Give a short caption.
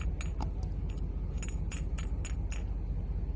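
A steady low rumble throughout.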